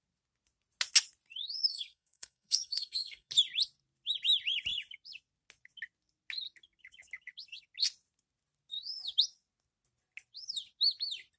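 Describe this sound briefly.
Budgerigar chattering and warbling in quick bursts of high chirps and gliding whistles, with short pauses between bursts and a few longer buzzy phrases.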